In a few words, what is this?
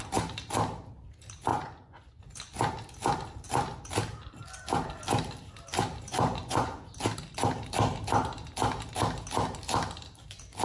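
cleaver chopping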